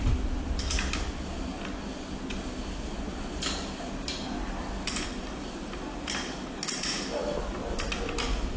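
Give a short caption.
Small metal hand tool clinking and tapping against a mountain bike's front fork and hub: scattered irregular clicks and taps.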